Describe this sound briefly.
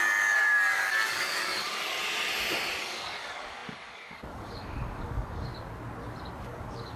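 A few sharp taps on the work.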